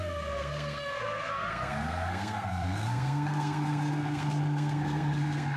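MAN race truck's diesel engine revving hard while its rear tyres spin and squeal. The engine note drops at the start, then climbs and holds high from about three seconds in, with tyre squeal throughout.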